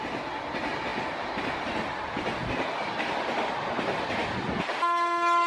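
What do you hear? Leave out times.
Train horn blowing a long steady blast.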